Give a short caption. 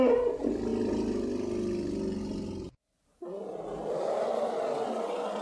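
African elephant calls.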